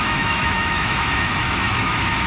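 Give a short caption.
Rolls-Royce Trent 895 turbofan on a Boeing 777 running steadily at high power during a ground run. A loud, even rushing noise carries several steady whining tones that hold unchanged.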